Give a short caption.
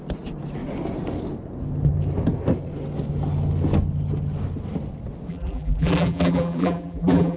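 Household goods being handled and moved while sorting through boxes.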